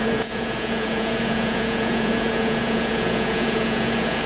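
TIG welding arc on steel, struck with a sharp click about half a second in, then a steady high hiss with a thin high whine while a large tack is built up with filler rod. It cuts off abruptly just before the end.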